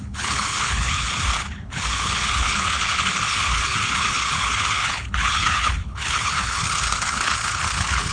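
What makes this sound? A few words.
RC car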